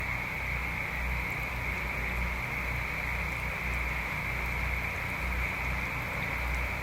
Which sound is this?
Soundscapes > Nature
Frogs & generators 02/05/2024
Sound of frogs and generators , power down in the town
night, frogs, generators